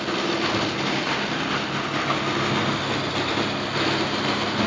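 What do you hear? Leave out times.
Engine of concrete-placing machinery running steadily, a constant drone with a low steady hum.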